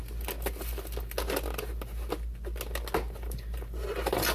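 Thin plastic lid of a cookie cake container being worked off: crinkling and crackling with sharp clicks, the loudest a little after three seconds in, over a steady low hum.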